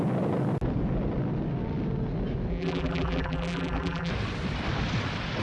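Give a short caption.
Film sound of a truck loaded with nitroglycerin blowing up: a loud, sustained rumbling roar of the blast.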